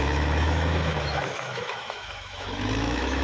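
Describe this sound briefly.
Caterpillar D6R XL bulldozer's diesel engine working hard while pushing soil and brush on a slope.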